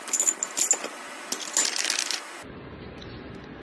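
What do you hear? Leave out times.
Rapid light metallic clinks and taps as an adjustable dumbbell is taken apart, its weight plates and threaded handle knocking together.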